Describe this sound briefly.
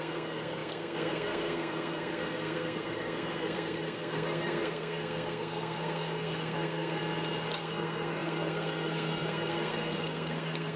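Trackless MT7 tractor running with its hydraulic boom flail mower spinning and chopping roadside brush and grass.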